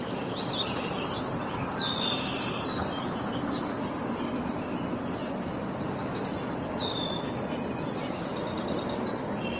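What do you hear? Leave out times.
Songbirds calling.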